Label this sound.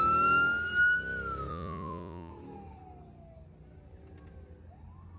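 siren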